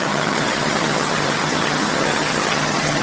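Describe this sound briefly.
Water pouring down a stepped cascade and running along a shallow stone-lined stream channel.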